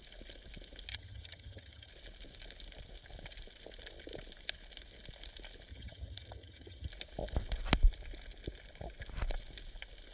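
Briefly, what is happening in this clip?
Underwater sound picked up by a submerged camera: a steady muffled water hiss.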